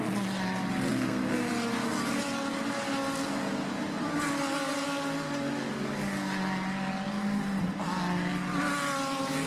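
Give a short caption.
GT3 race cars passing one after another through a corner, with no gap between them.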